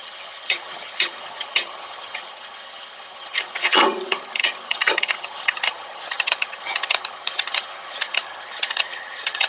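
Pistol-grip grease gun with a needle-nose adapter clicking over and over as its lever is pumped, forcing grease into a backhoe pivot-pin fitting. There is a louder brief squeak about four seconds in.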